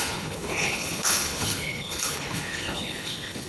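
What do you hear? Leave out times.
Scattered light clicks, knocks and scrapes of hands working a screw into the wooden frame that holds an acrylic window on a wooden beehive box.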